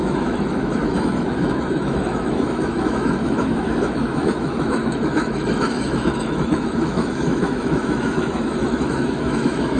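Loaded open-top hopper cars of a Union Pacific rock train rolling past: a steady rumble of steel wheels on the rails.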